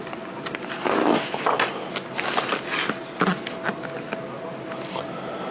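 Pages of a picture book being turned by hand: soft paper rustling with a few light brushes and taps, the louder ones in the first half.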